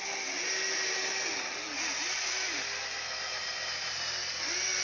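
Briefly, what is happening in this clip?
Radio-controlled toy excavator's small electric motors whirring as its boom, arm and bucket move. The whine dips and comes back up in pitch several times as the motors start and stop.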